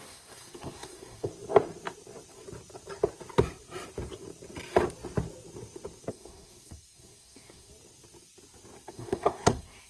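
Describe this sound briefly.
Irregular rustles, scrapes and taps of cardboard packaging and plastic wrap being handled: an electric toothbrush box slid out of its sleeve and opened, and its parts lifted out.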